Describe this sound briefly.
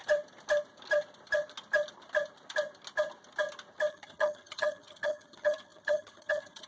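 An old black 'desi' single-cylinder diesel engine running steadily under load, driving a chakki flour mill through flat belts.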